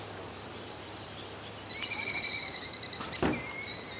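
A small songbird calling close by: a loud, high-pitched trilled phrase about two seconds in, then short whistled notes that fall slightly in pitch. A single sharp click comes between them.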